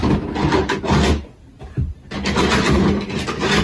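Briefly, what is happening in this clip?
Rummaging by hand while hunting for a re-railer track piece: irregular bursts of rustling and scraping with short pauses.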